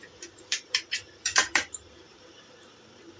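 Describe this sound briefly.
Kitchen knife slicing through steamed taro-leaf rolls, its blade clicking against a steel plate in a series of sharp ticks.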